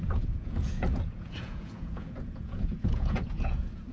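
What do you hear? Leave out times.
Wind rumbling on the microphone aboard a small open motorboat, with scattered knocks and rattles as crab pots are hauled and handled over the side.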